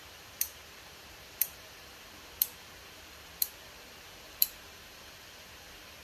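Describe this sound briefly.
Relays on a 16-channel relay module switching on one after another.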